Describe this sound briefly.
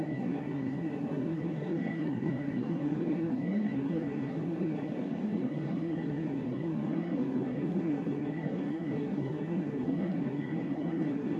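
Boeing 747-400's General Electric CF6-80C2 turbofan engines heard inside the upper-deck cabin: a loud, steady roar with a thin, steady high whine above it that holds unchanged throughout.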